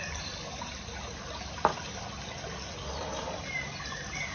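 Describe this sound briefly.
Steady trickling water.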